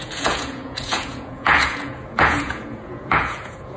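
Santoku knife chopping spinach leaves on a wooden cutting board: about five sharp knife strikes on the board, each under a second apart, the loudest in the middle.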